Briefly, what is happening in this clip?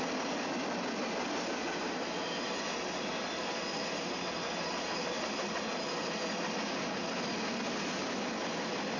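Empty covered hopper cars of a freight grain train rolling past on the track, their wheels on the rails making a steady, unbroken noise.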